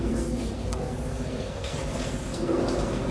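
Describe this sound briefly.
A loud, steady low rumble with a held drone over it, from the soundtrack of a projected video artwork.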